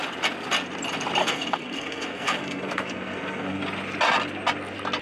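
Hand-cranked ammunition loader for a helicopter cannon being wound, with irregular metallic clicks and clinks as cannon cartridges feed through it, and a sharp clack about four seconds in. A steady low hum runs underneath and stops just before the end.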